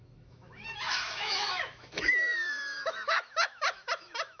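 A person laughing in quick repeated bursts from about three seconds in, after a breathy hiss lasting about a second and a sharp knock with a brief high squeal.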